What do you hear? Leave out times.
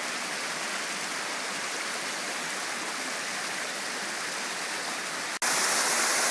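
Mountain creek rushing over rock slabs and small cascades into pools: a steady watery rush.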